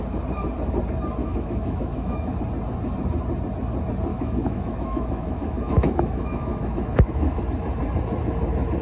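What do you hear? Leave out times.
A Taiwan Railways Chu-Kuang express coach running along the line: a steady rumble of wheels on the rails, with a few sharp clicks as the wheels cross rail joints.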